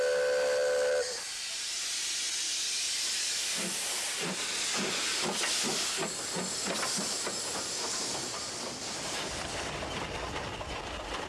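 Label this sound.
steam locomotive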